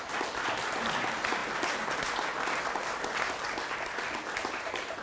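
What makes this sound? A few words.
applause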